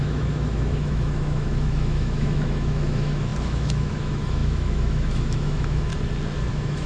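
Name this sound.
vehicle engine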